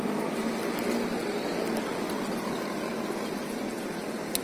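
Steady background of water around a small boat at sea, with a faint low hum and one short click about four and a half seconds in.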